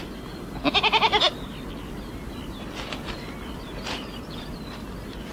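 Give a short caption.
Goat bleating.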